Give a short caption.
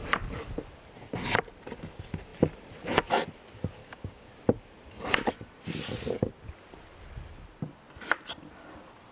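Knife chopping lamb into small pieces on a wooden board.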